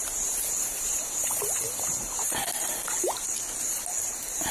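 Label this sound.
water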